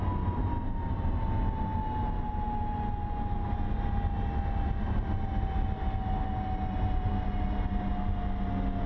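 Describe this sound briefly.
BMW E92 M3's V8 engine heard from inside the cabin, held at speed in a high gear.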